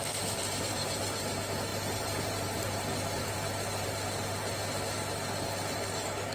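Metal lathe running steadily with a constant hum, turning the muzzle end of a Snider-Enfield rifle barrel to face it flat.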